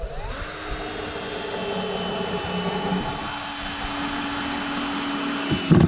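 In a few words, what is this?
cordless drill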